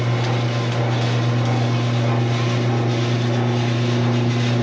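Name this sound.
electric motor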